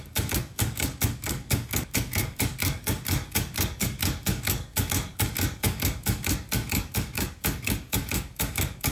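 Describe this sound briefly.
Daisy-wheel electric typewriter mechanism clicking in a fast, steady, machine-regular rhythm.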